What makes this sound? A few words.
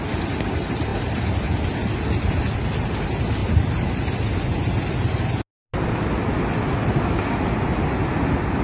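floodwater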